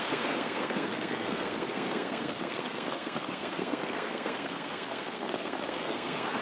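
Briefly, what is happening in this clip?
Heavy rain pouring steadily onto a flooded city street, a dense even hiss with no let-up.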